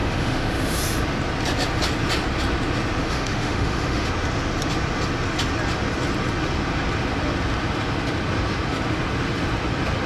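Amtrak passenger train running along the track, heard from inside the coach: a steady rumble with a few sharp clicks, mostly in the first few seconds.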